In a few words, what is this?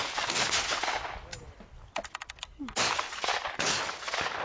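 shotgun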